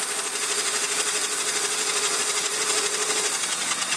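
Electric airless paint sprayer pump running with a rapid, even chatter and a steady whine; the whine drops out near the end.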